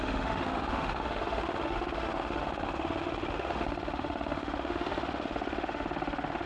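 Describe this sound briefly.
NH90 (Hkp 14) military helicopter's rotor and turbine engines running steadily as it approaches and descends to land.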